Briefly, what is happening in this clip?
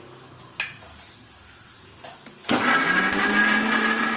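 Electric mixer grinder with a steel jar grinding garlic, green chilli and ginger to a paste.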